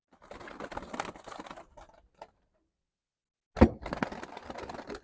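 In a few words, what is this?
wire cage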